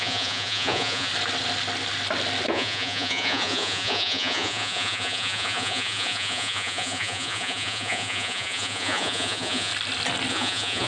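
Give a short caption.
Steamed cauliflower florets sizzling as they fry in hot refined vegetable oil in a steel kadai, with a metal spatula scraping and turning them now and then.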